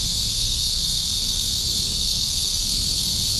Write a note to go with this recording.
Cicadas, sound of birds, Traffic sound, The plane flew through, Phone message sound